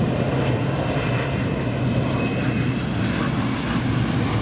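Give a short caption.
Steady jet noise from the Shuttle Carrier Aircraft, a Boeing 747 with four turbofan engines carrying a Space Shuttle orbiter, as it flies low past, with a low steady hum under the noise.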